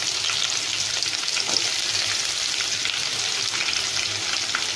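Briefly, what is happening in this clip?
Sliced onions dropped into hot oil in an aluminium kadai.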